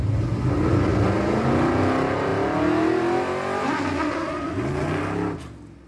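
Vintage open-cab fire truck's engine accelerating as the truck drives off, its pitch climbing steadily over a few seconds; the sound cuts off suddenly near the end.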